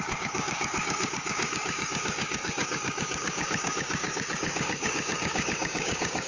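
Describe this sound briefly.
Power tiller's single-cylinder diesel engine running under load with rapid, even firing beats.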